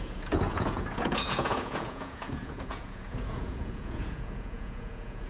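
Refuse truck's hydraulic rear bin lift tipping a full four-wheeled Euro bin into the hopper: rubbish and the bin clatter and bang for about a second and a half, starting about half a second in, over the truck's engine running steadily.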